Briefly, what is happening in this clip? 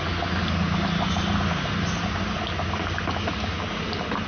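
Ghee heating in a small tempering pan on a gas burner.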